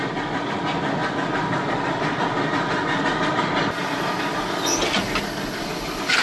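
Small home-built steam locomotive and its wagons running on narrow-gauge garden railway track, a steady rumble of wheels on rails. A few sharp clanks near the end.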